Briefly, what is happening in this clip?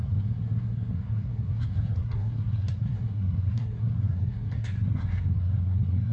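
Steady low rumble, with a few faint clicks and rustles scattered through it.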